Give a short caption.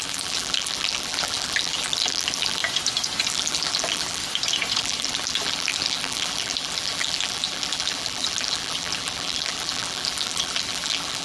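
Hot oil sizzling steadily around breaded potato cakes shallow-frying in a cast-iron skillet, with a constant fine crackle of small pops.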